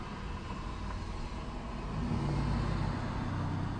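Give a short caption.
Street traffic heard through a dashcam inside a car waiting at an intersection.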